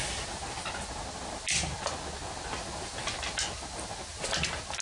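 Sharp plastic clicks and small taps from handling a power drill's trigger switch and its wiring: two louder clicks, about one and a half seconds in and near the end, with fainter ticks between them.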